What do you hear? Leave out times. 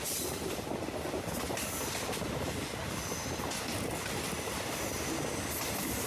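Passenger train running on the rails, heard from aboard: a steady rumble with the wheels clicking over rail joints, and brief high-pitched wheel squeals a few times.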